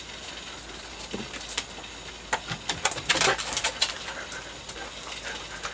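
A short run of crisp, crackly crunches, about two and a half seconds in and lasting around a second and a half: a bite into a ripe Korean melon (chamoe) and chewing.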